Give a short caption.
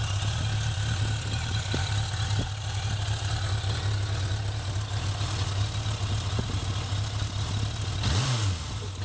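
Suzuki GSX 600 F Katana's inline-four engine idling steadily.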